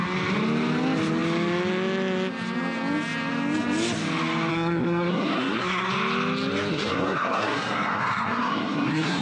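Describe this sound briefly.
Nissan Skyline GT-R R32's single-turbo RB26DETT straight-six revving up and down repeatedly as the car powerslides, with tyres squealing through the slides. A few sharp pops from the exhaust cut through.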